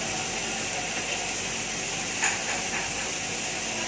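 Steady sizzling hiss of shredded chicken, onions and green chillies frying in a pan, with one light tap about halfway through.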